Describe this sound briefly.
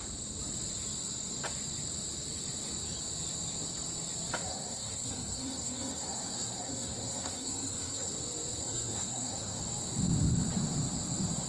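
Steady evening chorus of crickets and other insects, a continuous shrill trill.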